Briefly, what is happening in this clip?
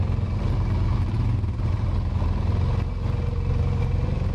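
Quad bike (ATV) engine running steadily with a low, even drone.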